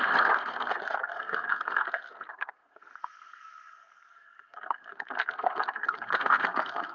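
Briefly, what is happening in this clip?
Scuba diver breathing underwater through a Mares regulator.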